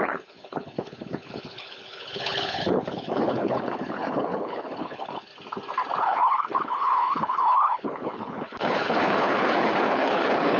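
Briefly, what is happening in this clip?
Wind buffeting a helmet-mounted camera's microphone on a motorcycle riding at low speed.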